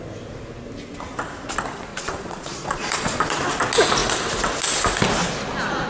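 Table tennis doubles rally: the ball clicking off rackets and the table in quick succession, the hits growing louder and faster from about halfway through. Applause breaks out near the end as the point is won.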